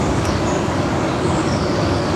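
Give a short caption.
Shallow river flowing over stones and riffles, a steady rushing of water.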